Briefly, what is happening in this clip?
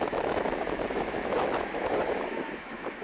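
Tram running along its track, heard from on board.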